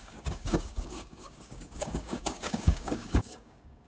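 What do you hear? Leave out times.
Cardboard shipping box and a boxed mini crawler being handled: cardboard rubbing and scraping with many small knocks.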